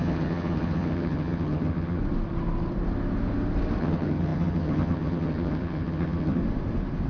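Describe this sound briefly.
Porsche sports car's engine and road noise heard from inside the cabin while being driven hard.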